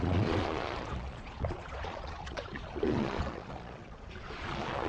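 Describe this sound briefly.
Kayak paddle blades dipping and pulling through river water.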